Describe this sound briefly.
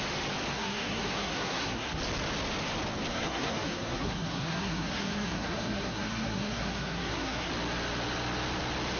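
Loud wind rush over the microphone of a moving MZ motorcycle, with the engine running steadily underneath.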